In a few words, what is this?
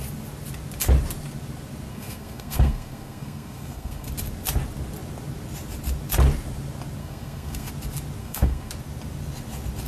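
knife whittling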